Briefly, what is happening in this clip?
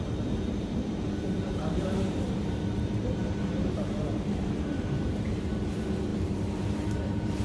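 Supermarket background.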